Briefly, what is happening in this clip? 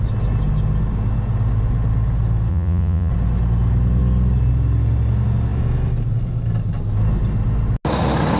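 Mack truck's diesel engine running as the truck is driven, heard from inside the cab.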